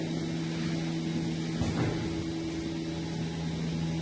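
Steady mechanical hum and hiss of milking parlor machinery, with a light knock about two seconds in.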